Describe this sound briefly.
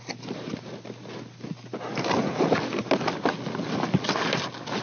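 Scattered clicks and taps of handling.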